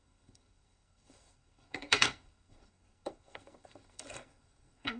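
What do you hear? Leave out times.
Fabric panel and wadding rustling as they are pushed and slid across the sewing machine bed and pulled out from under the presser foot, in two short bursts.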